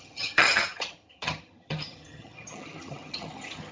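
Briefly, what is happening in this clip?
A spoon scrapes and clinks chopped garlic from a small bowl into a non-stick wok of olive oil.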